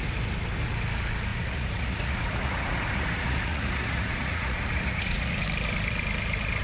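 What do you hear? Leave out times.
Massey Ferguson 135's 2.5-litre three-cylinder diesel engine running steadily under load while pulling a two-furrow reversible plough.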